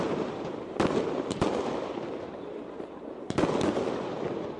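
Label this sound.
fireworks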